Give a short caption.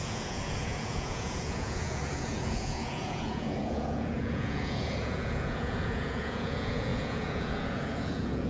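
Propeller-driven skydiving plane's engine droning steadily, heard from inside the cabin as it climbs.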